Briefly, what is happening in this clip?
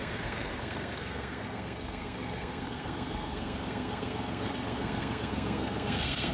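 Branson tractor's diesel engine running with the plug pulled from its exhaust manifold, exhaust blowing straight out of the open port to get round a clogged DPF filter.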